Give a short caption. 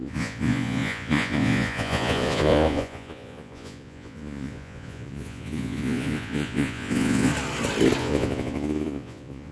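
Enduro dirt bikes riding past, their engines revving up and easing off over and over as the note swells and fades.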